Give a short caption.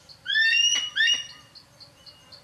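Greater spotted eagle calling.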